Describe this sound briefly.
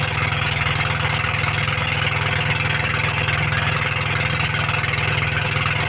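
Pumpboat engine running steadily, a loud continuous drone that holds the same speed throughout.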